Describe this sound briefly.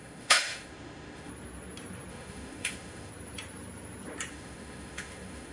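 Hand tools working on small engine parts.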